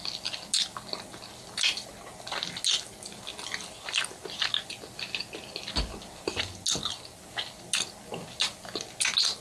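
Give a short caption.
Close-miked chewing of meat from ribs and oxtails.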